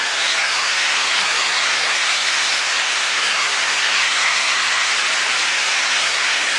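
Studio audience applauding steadily, with a few faint shouts near the start.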